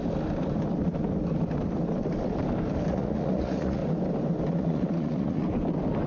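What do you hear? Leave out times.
Luge cart rolling fast down an asphalt track: a steady rumble of its wheels on the paving, with wind on the microphone.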